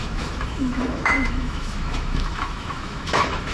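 Two sharp metal clinks about two seconds apart, the first ringing briefly, from tools and metal parts knocking together while a truck's windscreen wiper arm is worked loose.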